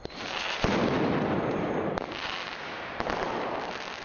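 Several sharp explosive bangs, like firecrackers or stun grenades, going off a second or so apart over a steady noisy roar of a street clash between protesters and riot police.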